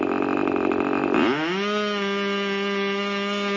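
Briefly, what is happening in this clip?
Irvine 25 two-stroke glow engine with a 9x6 propeller running on a test stand: at full throttle near 13,400 rpm.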